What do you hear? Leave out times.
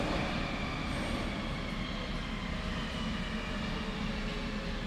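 Nuremberg U-Bahn DT1 car running in a tunnel, heard from inside the passenger compartment: a steady rumble of wheels and running gear.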